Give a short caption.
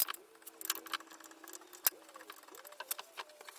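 Irregular workshop handling noises: sharp knocks, taps and light metallic clatters of clamps, tools and wooden boards being handled on a wooden workbench, in quick clusters with short pauses between.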